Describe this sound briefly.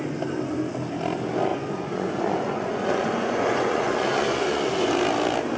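Several speedway bikes' 500 cc single-cylinder methanol engines racing round a dirt oval, several at once, their pitch wavering up and down as the riders accelerate down the straights and back off into the turns.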